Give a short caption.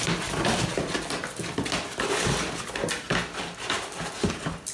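Puppies at rough play, whining and yipping, over the scraping and rustling of a cardboard box that they climb on and chew.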